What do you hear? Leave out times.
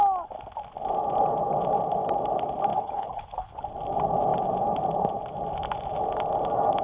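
A snorkeler breathing in and out through the snorkel, picked up close by a camera mounted on the snorkel.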